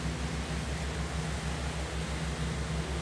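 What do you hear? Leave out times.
Boat engine running steadily as a low hum with a fast throb, under a constant rush of wind and water noise.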